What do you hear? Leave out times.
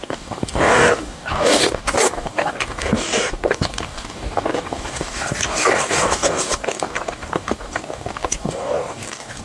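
Close-miked chewing and wet mouth sounds of someone eating spicy hot pot.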